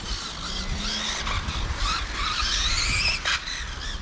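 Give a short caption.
Brushless electric motors of 1/8-scale on-road RC race cars whining, the pitch rising and falling repeatedly as the cars accelerate and brake around the track.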